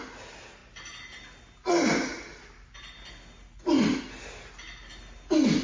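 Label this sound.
breathing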